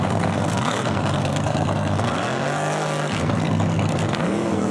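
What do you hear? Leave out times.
Mega truck engines running hard.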